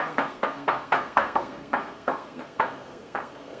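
Chalk striking and tapping on a blackboard while writing a formula: a rapid, uneven run of about fifteen sharp taps that thin out toward the end.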